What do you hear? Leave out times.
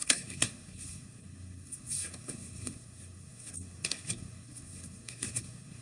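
Tarot cards being drawn from a fanned-out deck and laid down on a cloth-covered table: faint scattered slides and taps.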